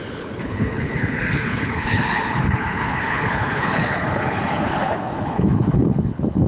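Road traffic on a causeway: cars going by with a steady rush of tyre and engine noise, a whine building and fading through the middle, and a heavier low rumble near the end.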